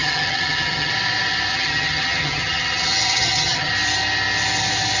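Wood copy lathe running with a steady motor hum and whine. From about two and a half seconds in, a high hissing rasp comes and goes as the spinning wooden balls are sanded by hand.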